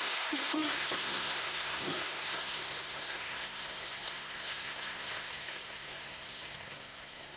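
Hot rendered sheep's-tail fat with fried garlic and dried mint sizzling as it is poured into a pot of cooked yogurt, the hiss fading away steadily as the fat cools.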